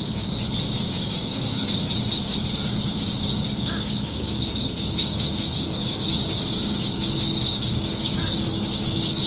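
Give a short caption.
Steady, high-pitched chorus of insects, like crickets, with a few brief, faint bird chirps scattered through it.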